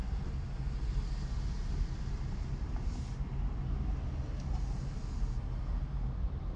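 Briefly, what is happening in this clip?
A car driving along city streets, with a steady low rumble of road and engine noise.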